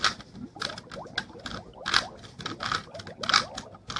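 Plastic 3x3 Rubik's cube being twisted over and over, its layers clicking and scraping as they turn, about two or three turns a second.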